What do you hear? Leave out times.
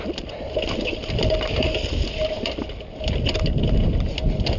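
Irregular rumbling, rustling and sharp knocks from a jostled, body-worn camera carried along a rocky trail.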